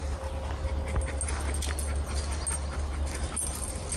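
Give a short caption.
A dog panting while walking, with footsteps and small ticks on dry leaf litter along a dirt trail.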